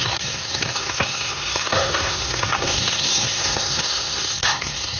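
Masala-coated whole red-bellied fish frying in hot oil on a large flat iron griddle: a steady high sizzle with scattered small pops.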